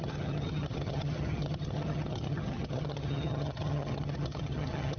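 Aerial fireworks popping and crackling in a rapid, continuous string, over a steady low rumble of wind on the microphone.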